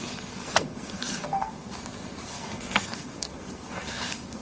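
Cardboard pages of a fold-out children's picture book being turned and handled: soft rustling, with two sharp clicks, one just under a second in and one about three seconds in.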